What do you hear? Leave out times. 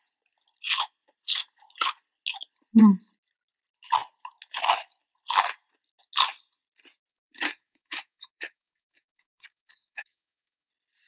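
Crunchy Cheetos-coated fried popcorn chicken being chewed close to the microphone.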